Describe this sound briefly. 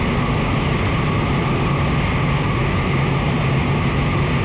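BD-5J microjet's Microturbo TRS-18 turbojet running steadily in flight, heard from inside the cockpit as a constant, unchanging drone and rush.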